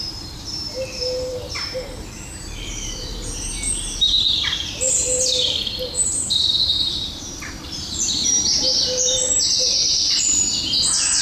Mont-Saint-Guibert, Belgique - A quiet sunday morning on the pond
Morning recording of a pond without name near the Beclines street. It's a peaceful place, because it's almost abandoned. Some years ago, a Corbais real estate developer had the idea to build a lake city. It was rejected and since, it's an abandoned place. It's quite wild, there's trees fallen in the pond. Listen to all the friends the birds, I listed (at least), with french name and english name :
Rouge-gorge - Common robin
Merle noir - Common blackbird
Poule d'eau - Common moorhen
Pouillot véloce - Common chiffchaff
Tourterelle turque - Eurasian Collared Dove
Pigeon ramier - Common Wood Pigeon
Choucas des tours - Western Jackdaw
Troglodyte mignon - Eurasian Wren
Mésange bleue - Eurasian Blue Tit
Mésange charbonnière - Great Tit
Corneille noire - Carrion Crow
Pie bavarde - Eurasian Magpie
(shortly 45:23) Canard colvert - Mallard
Très loin - vache, coq. Plus près : chien, homo sapiens, trains, avions pénibles.
Far - cow, rooster. Closer : dog, homo sapiens, trains, painful planes.